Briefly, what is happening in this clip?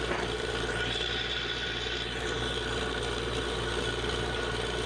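Truck-mounted borewell drilling rig's engine and machinery running steadily with a constant hum.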